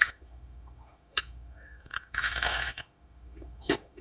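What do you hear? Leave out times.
Eating buttered bread close to the microphone.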